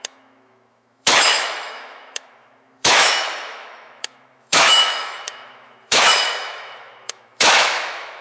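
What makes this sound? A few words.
carbine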